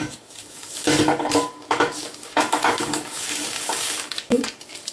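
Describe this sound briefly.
Baking paper rustling as a sheet of cut dough strips is lifted and laid into a metal oven tray, with a few sharp knocks of the tray on the worktop.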